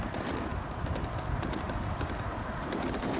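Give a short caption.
Wind buffeting the microphone of a moving electric scooter, a steady low rumble, with frequent small clicks and rattles as it rolls over the paved path.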